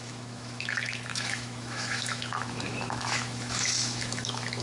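Juice dripping and spattering into a small bowl as shredded zucchini is wrung out in cheesecloth, with wet squelches from the cloth. It is an irregular patter that starts about a second in and is thickest near four seconds.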